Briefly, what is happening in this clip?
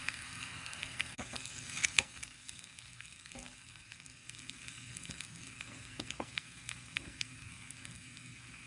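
Gopchang (grilled intestines) sizzling in oil in a frying pan with onion, potato and garlic.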